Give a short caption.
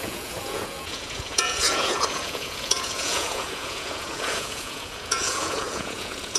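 A slotted metal spatula stirring and scraping chicken pieces around a large metal pot, with the sizzle of the meat frying in oil and spices underneath.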